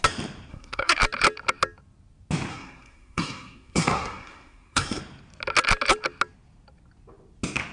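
22 LR rimfire rifles firing along a benchrest line: a quick, irregular run of sharp reports, some bunched close together, each with a short ring after it.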